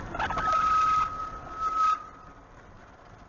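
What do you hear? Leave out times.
Wind buffeting the microphone of a handheld camera on a moving electric bicycle, a loud rough rushing.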